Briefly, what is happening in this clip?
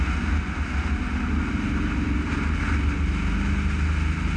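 Race car's engine running hard at speed, its pitch climbing and dropping several times as the car accelerates and eases off, over a heavy low rumble of road and wind noise.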